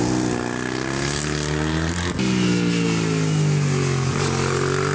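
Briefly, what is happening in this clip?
Racing motorcycle engines revving hard, heard in several short cuts: the pitch sinks as a bike slows for a bend and climbs again as it accelerates away.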